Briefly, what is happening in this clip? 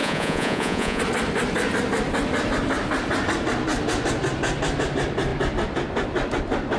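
Narrow-gauge steam train running, with a fast, even rhythmic beat over a steady hiss.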